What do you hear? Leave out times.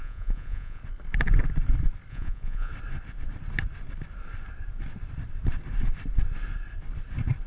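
Framed Alaskan fat-tire mountain bike rolling over a dirt singletrack trail: a steady low rumble of tyres and frame, broken by frequent knocks and rattles from trail bumps.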